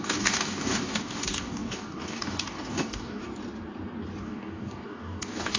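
Snack wrappers rustling and crinkling in the hands, with scattered light clicks and taps as packages are handled, fading for a couple of seconds in the second half.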